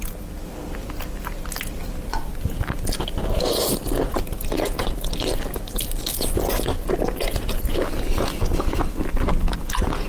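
Close-miked eating of large prawns in chili sauce: shells cracked and peeled by hand, then biting and wet chewing, a run of quick clicks and crunches that grows busier about four seconds in.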